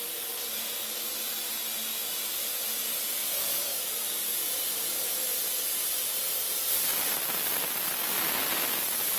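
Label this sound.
drone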